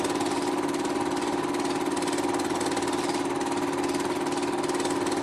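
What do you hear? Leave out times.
Steady mechanical whir of a running film projector, even and unchanging, with a constant hum.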